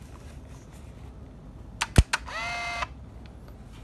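Olympus Trip AF 51 compact 35mm camera firing: three quick clicks of the shutter, then about half a second of motor whine as the built-in motor winds the film on. A faint rising high whine follows near the end, the flash recharging.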